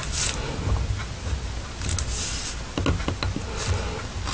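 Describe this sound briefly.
Craft knife drawn along a metal ruler, slicing through lightweight kraft paper on a cutting mat: a few short, faint scratchy strokes with light rubbing between them.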